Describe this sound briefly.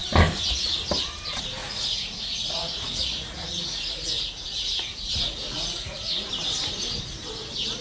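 Farmyard ambience: a steady high-pitched chorus of chirping birds, with chickens clucking now and then and a few sharp knocks.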